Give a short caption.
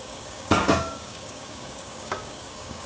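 Thick lemon pickle simmering with a low sizzle in a non-stick pot while a wooden spatula stirs it, with scattered short knocks and scrapes of the spatula against the pot.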